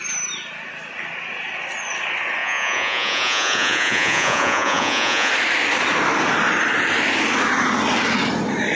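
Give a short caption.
Outdoor ambience.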